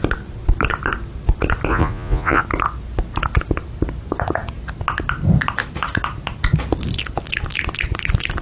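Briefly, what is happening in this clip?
Close-miked ASMR mouth sounds: a quick, irregular run of wet clicks, smacks and tongue pops right against the microphone.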